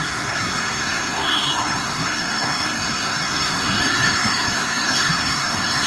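Maruti Suzuki WagonR engine idling steadily with the AC running while its refrigerant gas is recharged.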